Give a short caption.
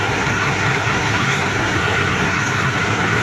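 Mini excavator's diesel engine running steadily as its arm lifts a cement mixer down off a flatbed truck.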